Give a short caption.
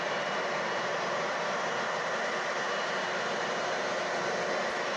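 Jet engines of an Airbus A330-243, Rolls-Royce Trent 700 turbofans, running steadily: a loud, even jet rush with a faint whine that holds level throughout.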